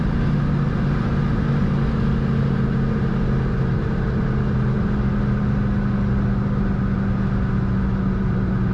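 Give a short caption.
Inside the cabin, the turbocharged 1.6-litre four-cylinder of a tuned Mini Cooper S R56 runs at high speed amid steady wind and road noise. The car is coming down from its top speed and the engine note drops as the revs fall.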